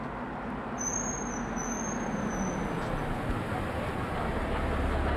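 City street traffic noise, with a car's engine and tyres rumbling louder toward the end as it comes close. A thin high whistle-like tone sounds for about two seconds, starting about a second in.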